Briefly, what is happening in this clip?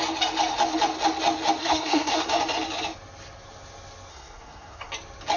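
A lathe runs with a steady hum while it spins a cast Alumilite resin globe.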